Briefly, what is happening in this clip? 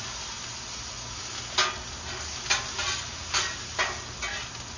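Onions, zucchini and mushrooms sizzling on a hot Blackstone flat-top griddle. A knife and a metal spatula clack and scrape against the steel plate over and over.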